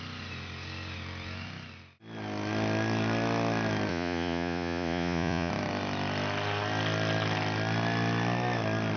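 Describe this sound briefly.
An engine running.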